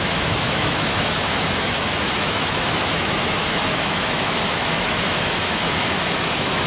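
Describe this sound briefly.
Blast furnace taphole being opened: a loud, steady roar of the taphole machine and of hot gas, molten iron and sparks blowing out.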